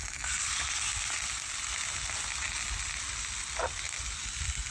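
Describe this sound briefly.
Breakfast food frying in a pan: a steady sizzle.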